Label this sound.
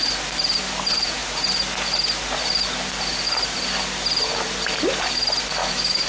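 cricket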